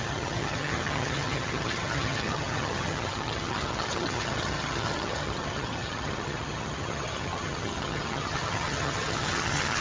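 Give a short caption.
Steady rush of running floodwater flowing across a road.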